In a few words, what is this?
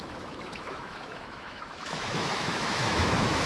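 waves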